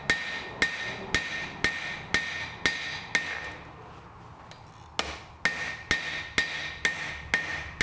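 Hand hammer striking a red-hot 4140 steel bar on a Cliff Carroll anvil at about two blows a second, each blow ringing briefly at one steady high pitch. The hammering stops for about a second and a half in the middle, then picks up again. The blows are spreading and tapering the tip of a hot-cut chisel.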